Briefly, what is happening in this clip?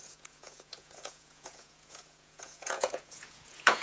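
Light handling noises from a radio-controlled truck's rear wheel and hub being worked by hand: scattered small clicks of plastic parts.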